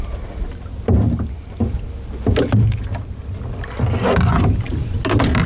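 Someone moving about on a bass boat's front deck while pushing with a long pole: a few sharp knocks against the boat in the first three seconds, then louder rustling and scraping with water sounds near the end.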